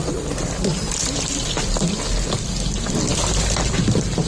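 A metal ladle stirs thick, bubbling kesari batter in a large aluminium pot, with wet slopping and splattering. The ladle gives scattered sharp knocks and scrapes against the pot's side, the loudest a little past one second and around two seconds in.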